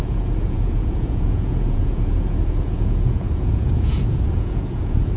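Steady low rumble of a car driving along a town street, heard from inside the cabin: engine and tyre noise.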